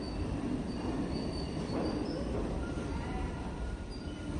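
R68-series subway train pulling into an underground station: a steady rumble of wheels on rail with thin, high-pitched wheel squeals and a single clank about two seconds in.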